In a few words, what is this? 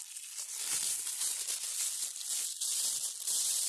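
plastic bag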